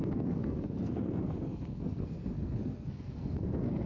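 Wind buffeting the camera microphone: a gusty low rumble that swells and dips throughout.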